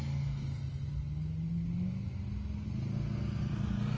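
Side-by-side UTV engine running as the machine drives across loose sand, its note dipping and climbing a little with the throttle.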